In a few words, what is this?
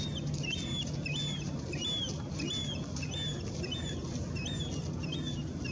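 gull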